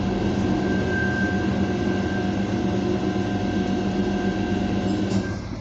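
A steady machine hum with a few held tones that cuts off abruptly about five and a half seconds in.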